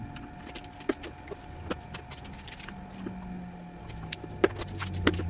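Scattered light clicks and knocks of PVC pipes and fittings being handled and fitted together on a tile floor, the sharpest few near the end. A low drone comes in about two and a half seconds in.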